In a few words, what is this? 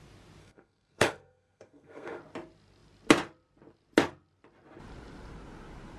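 knocks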